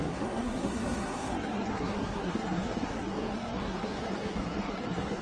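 Korail commuter electric multiple-unit train running past close by: a steady, loud rumble of wheels on rail, with a faint steady whine midway.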